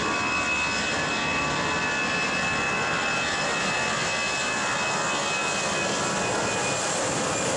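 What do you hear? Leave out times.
Airbus A320-family jet airliner's engines on the runway: a rushing jet roar.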